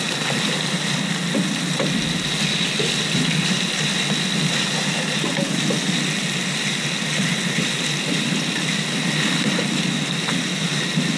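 Fish fillets sizzling in oil in a frying pan, a steady hiss that grows louder a moment in. Scattered light clicks of a metal spatula and fork against the pan as the fillets are turned.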